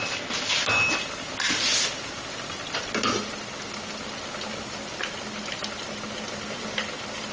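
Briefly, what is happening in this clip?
A few ringing clinks of porcelain and metal.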